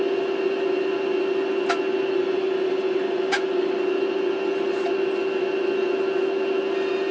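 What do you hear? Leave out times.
Water running steadily in a small tiled bathroom, with a steady hum in it and scattered sharp clicks as the shower heater's clogged inlet filter screen is handled and cleaned.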